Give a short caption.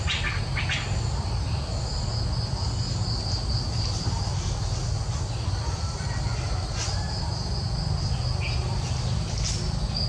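Steady chirring of insects, crickets or cicadas, with scattered bird chirps.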